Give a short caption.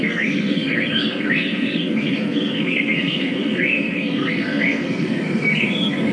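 Yellow-fronted canaries (Mozambique canaries) singing: a rapid, continuous twitter of short rising and falling chirps over steady outdoor background noise.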